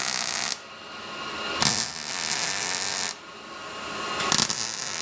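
Welder making short plug welds on a sheet-metal quarter panel: three bursts of arc noise, each about a second and a half long, with short pauses between. The first is already going at the start and the last runs on past the end.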